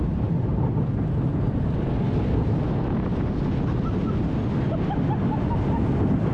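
Roller coaster train running with wind buffeting the microphone: a steady, loud rumble, with a few faint short rising chirps from about four seconds in.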